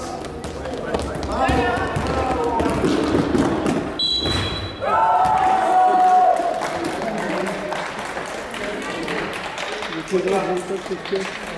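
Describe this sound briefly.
Basketball game in a gym hall.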